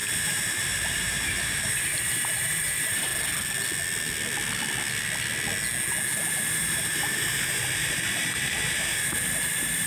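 Steady high-pitched drone of insects in the surrounding vegetation, swelling and easing slightly, with a few faint small ticks.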